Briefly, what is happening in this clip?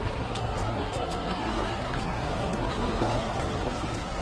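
Wind rumbling on the microphone over small waves lapping and splashing against a rocky shoreline, with faint scattered ticks.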